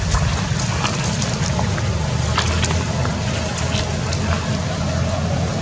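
Wind buffeting an outdoor microphone: a steady low rumble with a few faint ticks over it.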